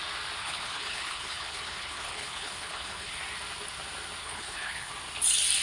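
Batter-coated potato wedges deep-frying in hot oil in a kadai: a steady sizzle that grows louder and brighter near the end.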